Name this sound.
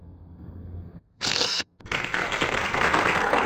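applause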